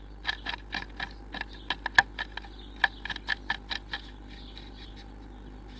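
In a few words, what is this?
blue tit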